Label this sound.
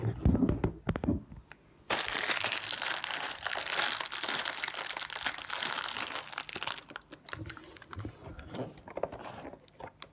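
plastic bag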